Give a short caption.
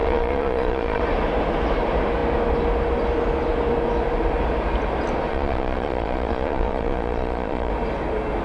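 American Signal T-128 outdoor fire siren holding a steady tone.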